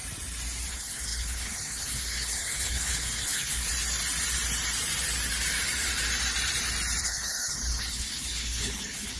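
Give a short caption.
Battery-powered Thomas & Friends toy engines running along plastic track: a steady, hissy whirr from their small motors and gears.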